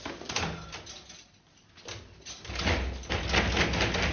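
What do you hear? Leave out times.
A broken door being rattled and knocked.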